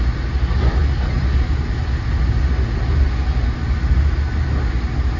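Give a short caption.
Steady low rumble of an NJ Transit Multilevel passenger coach rolling along the track at speed, heard inside the upper-level cabin, with a faint whine drifting in and out over it.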